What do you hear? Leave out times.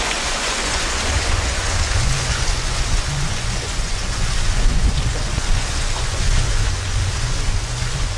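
Steady rushing roar of a waterfall, with a low rumble that swells and fades underneath.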